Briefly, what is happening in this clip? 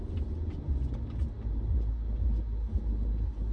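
Road noise inside a car's cabin while cruising on a highway: a steady low rumble of engine and tyres.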